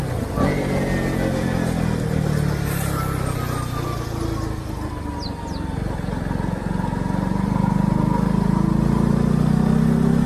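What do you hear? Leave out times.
Stock exhaust of a Honda CB125R's single-cylinder four-stroke engine, recorded from the rider's chest. The engine winds down as the bike slows.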